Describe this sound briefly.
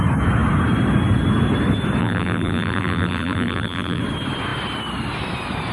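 Jet airliner coming in low over the runway to touch down, its engines loud and steady with a high whine that rises a little, holds.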